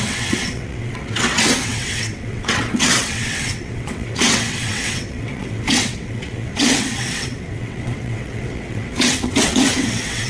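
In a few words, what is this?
power driver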